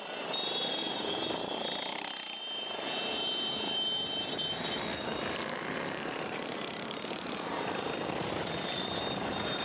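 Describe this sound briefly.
Motorcycles and other traffic on a crowded road, with horns sounding again and again over a steady din.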